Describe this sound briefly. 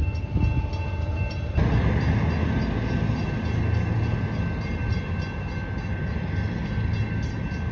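Low rumble of a passing Amtrak Superliner train.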